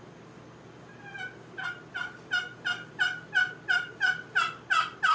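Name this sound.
turkey call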